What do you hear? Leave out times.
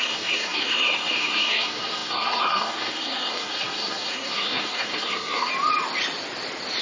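Several birds singing and calling from the trees.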